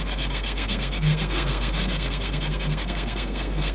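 A graphite pencil held on its side shading on paper: faint, quick back-and-forth scratching, many short strokes a second.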